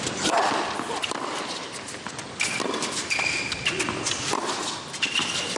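Tennis rally on a hard court: racquet strikes on the ball about every two seconds, four in all, with short high squeaks between them.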